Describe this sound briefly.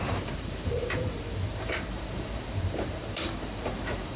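A handful of light, scattered clicks and knocks of handling, irregularly spaced.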